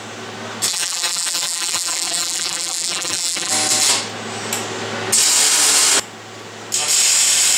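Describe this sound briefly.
Robotic arc welding.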